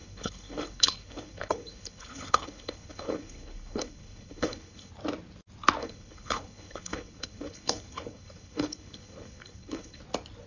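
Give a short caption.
A person biting and chewing wet sawn chalk.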